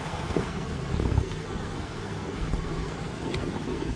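Wind buffeting the camera microphone outdoors: a steady low rumble with no clear pitch, with a slightly stronger gust about a second in.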